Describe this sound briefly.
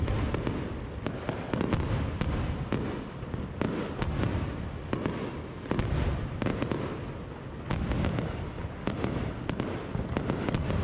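Aerial fireworks display: shells bursting in a dense, unbroken barrage of loud bangs that overlap one another, with crackling between them.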